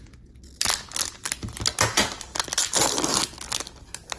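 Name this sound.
wrapper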